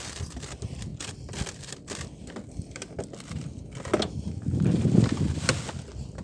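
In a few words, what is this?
water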